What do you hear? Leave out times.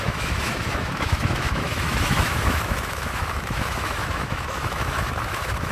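Wind buffeting the microphone in uneven gusts over a steady rush of ocean surf, the wind and waves driven by a hurricane passing offshore.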